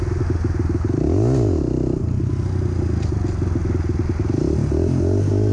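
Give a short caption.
Honda 100 dirt bike's small single-cylinder four-stroke engine running and revving as the bike pulls away and rides. The pitch climbs and drops several times as it is shifted up through the gears.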